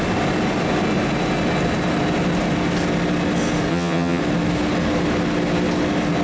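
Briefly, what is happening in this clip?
Scania OSC11 11-litre six-cylinder turbo CNG engine of a rear-engined Scania L113CRB bus, heard from inside the passenger cabin while the bus is under way.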